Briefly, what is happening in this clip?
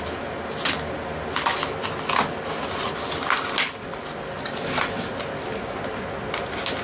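Cardboard box and paper being handled: irregular rustles, crinkles and sharp clicks as the small retail box is opened and its folded paper manual pulled out and leafed through.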